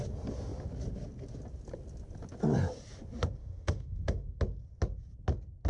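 Foam insulation board being thumped up into the trailer floor with the fists: a regular series of dull knocks, about two to three a second, from about halfway through.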